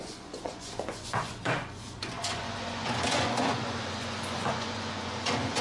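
Oven door opened and metal cake tins set and slid onto the oven's wire rack: a string of knocks, clacks and scrapes, the loudest knock about one and a half seconds in and a cluster of clatters near four seconds.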